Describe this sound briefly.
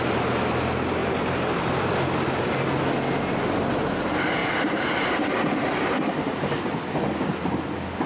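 A train passing over a level crossing: a steady rumble and clatter of wheels on the rails.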